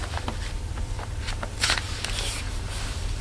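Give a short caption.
Light clicks and rustling of a patent high-heel sandal's metal ankle-strap buckle being undone and the shoe being slipped off the foot.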